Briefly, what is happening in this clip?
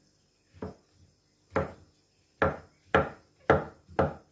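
A cleaver chopping large mushroom caps on a wooden cutting board.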